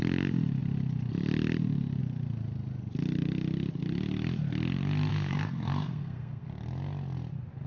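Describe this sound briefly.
Engine of a 107cc Honda-clone minibike, a single-cylinder four-stroke, being ridden hard. It revs up and drops back again and again as the rider works the throttle and gears.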